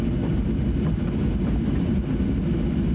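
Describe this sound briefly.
Cabin noise inside a Boeing 737-800 taxiing after landing: a steady engine and air rumble.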